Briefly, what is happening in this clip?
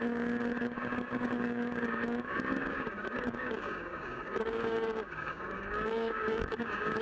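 Inside the cabin of a Peugeot 208 R2 rally car at full pace: its 1.6-litre four-cylinder engine pulls hard, its pitch climbing and falling again and again with gear changes and lifts for corners.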